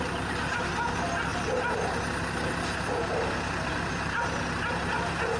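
Kubota DC-70 combine harvester's diesel engine running at a steady pace as it harvests rice.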